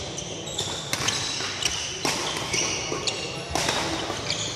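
Badminton rally: sharp racket strikes on the shuttlecock at irregular intervals, with sneakers squeaking in short high-pitched chirps on the court floor.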